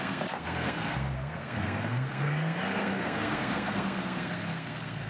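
Four-wheel-drive ute's engine revving up and easing off twice as it works through a deep muddy rut, then settling to a steady lower note near the end. A single sharp knock about half a second in.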